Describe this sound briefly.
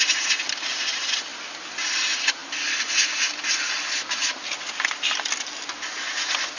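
DeVilbiss SRi Pro Lite mini HVLP spray gun hissing in many short bursts as the trigger is pulled and released, spraying a white sealer mix.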